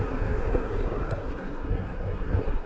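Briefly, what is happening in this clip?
Yamaha NMAX 155 scooter ridden over a rough, rutted road: steady engine and riding noise.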